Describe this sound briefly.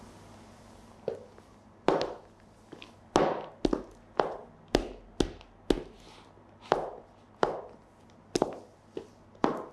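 Stiletto heels of patent pumps clicking on a hard, smooth floor.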